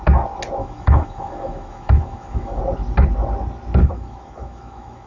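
Five sharp clicks, each with a dull low thump, about one a second: computer input clicks as a document is paged through.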